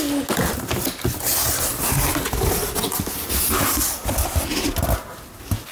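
Cardboard box being torn open and brown packing paper crumpled and pulled out: irregular rustling, scraping and dull knocks of the cardboard. A brief excited voice exclamation right at the start.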